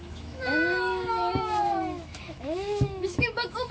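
A child's high-pitched voice making long, drawn-out wordless cries that slide down in pitch, then a shorter rising-and-falling one, breaking into quick chatter near the end. Two sharp taps come about a second and a half apart.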